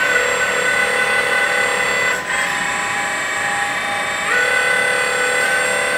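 Electric hydraulic pump of a 1/14 scale RC excavator whining steadily as the boom and arm move. Its pitch drops about two and a half seconds in and steps back up a couple of seconds later as the control valves open and close.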